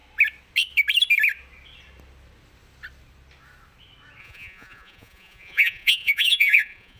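Red-whiskered bulbul singing: two loud phrases of quick, sweeping notes, each lasting about a second and coming about five seconds apart, with faint chirps between.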